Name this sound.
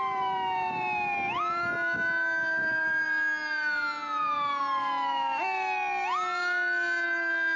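fire truck siren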